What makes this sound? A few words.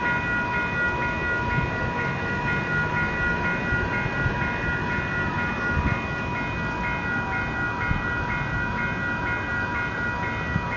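crossing bell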